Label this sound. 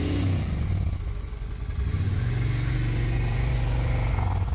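motorcycle engine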